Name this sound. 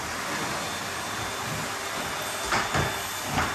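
motor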